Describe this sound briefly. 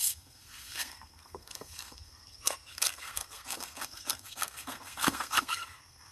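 A big knife scraping along the skin of a large streaked Spanish mackerel (vanjaram) in quick, irregular strokes.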